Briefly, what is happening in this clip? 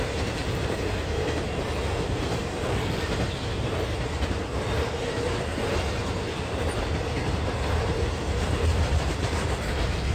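Intermodal freight train cars carrying trailers and containers rolling steadily past close by, their steel wheels running on the rails. A steady mid-pitched tone sits under the wheel noise.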